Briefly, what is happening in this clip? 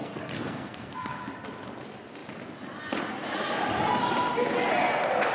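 Futsal being played indoors on a wooden gym floor: ball kicks and bounces, short sneaker squeaks, and players and spectators shouting in an echoing gym.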